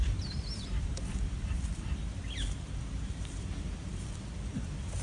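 A steady low rumble with a few faint, short high chirps from begging bulbul nestlings, about a half and two and a half seconds in. A single sharp click near the end.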